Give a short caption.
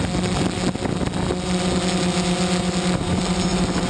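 DJI Phantom 2 quadcopter's electric motors and propellers running in flight, heard close up from the camera on the drone as a steady hum mixed with wind rushing over the microphone.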